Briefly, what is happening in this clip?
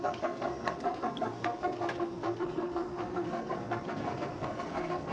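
A 10.25-inch gauge 2-4-2T steam tank locomotive pulling away.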